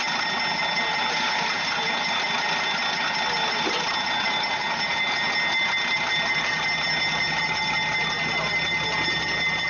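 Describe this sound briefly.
Locomotive air whistle blown in one long steady blast of several high held tones.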